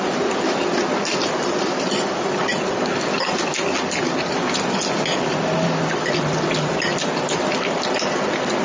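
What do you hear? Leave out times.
A fork clicking and scraping against a plate as noodles are picked up and eaten, in irregular light clinks over a steady low background hum.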